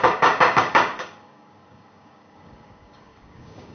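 Metal terrine mould full of parfait mixture rapped quickly and evenly on a wooden worktop, about seven knocks a second, to knock out trapped air bubbles so the mass sets smooth. The knocking stops about a second in and leaves quiet kitchen room tone with a faint click.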